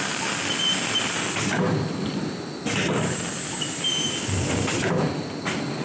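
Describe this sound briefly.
Vertical form-fill-seal pouch packing machine running at line speed 18, packing detergent powder.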